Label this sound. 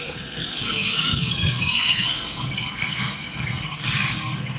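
spray gun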